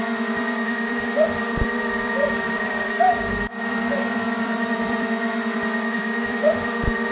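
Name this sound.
motor hum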